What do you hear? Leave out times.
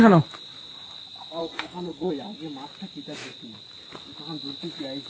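Crickets chirping in one steady high-pitched tone.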